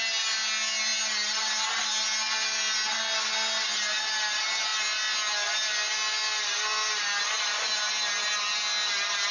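Jupiter angle grinder with an abrasive cut-off disc cutting through thin sheet steel: a steady, high-pitched grinding whine with a harsh hiss over it. This disc throws many sparks and cuts more slowly than a toothed multi-tip saw blade, but leaves a clean cut edge.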